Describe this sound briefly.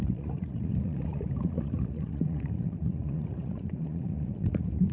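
Muffled underwater noise picked up by a submerged camera: a steady low rumble of moving water with scattered faint clicks and crackles.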